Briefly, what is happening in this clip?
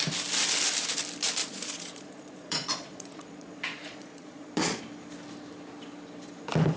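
Clear plastic bag of dry cat kibble crinkling and rustling as it is handled.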